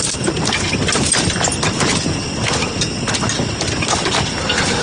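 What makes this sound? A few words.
animals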